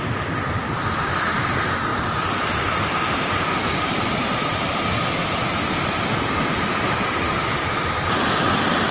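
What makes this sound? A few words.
river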